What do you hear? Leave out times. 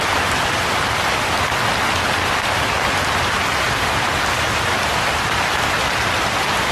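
Soft rain falling steadily on a pond and the grass and bushes around it: a dense, even hiss of drops that does not let up.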